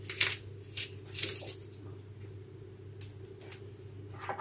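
Onion rings being laid by hand on a parchment-lined baking tray: a few short, soft rustles of the baking paper, the longest about one and a half seconds in. A faint steady low hum runs underneath.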